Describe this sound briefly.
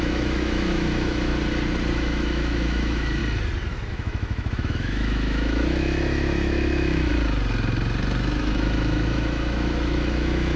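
Honda CRF250L's single-cylinder four-stroke engine running steadily under way on a dirt track.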